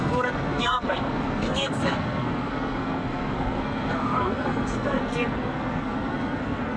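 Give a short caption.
Steady road and tyre noise of a car cruising at highway speed, heard from inside the cabin.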